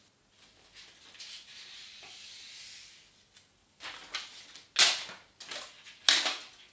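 Adhesive protective film being pulled taut and smoothed onto a bike frame's down tube with a squeegee. A soft rustling hiss is followed by three sharp swishing strokes about four, five and six seconds in.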